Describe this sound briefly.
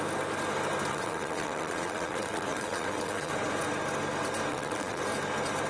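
Cessna 206's six-cylinder piston engine and propeller running steadily as the plane taxis along a rough dirt strip, heard from inside the cabin as an even drone.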